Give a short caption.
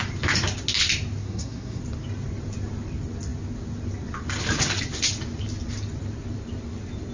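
Water splashing in a garden birdbath where a grey butcherbird bathes under a falling sprinkler spray.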